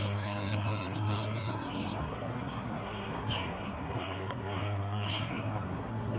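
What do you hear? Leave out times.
White-throated sparrow singing.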